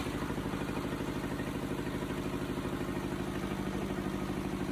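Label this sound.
diesel generator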